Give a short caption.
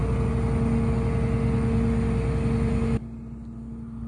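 Flatbed tow truck running, a steady engine drone with a steady hum over it that jumps abruptly in level a few times.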